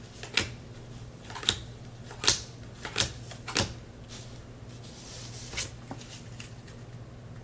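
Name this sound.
trading cards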